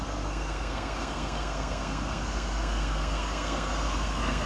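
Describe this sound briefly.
Diesel engines of a Class 43 HST power car working under power as the train pulls away and approaches, with a deep steady hum growing steadily louder until it passes close by.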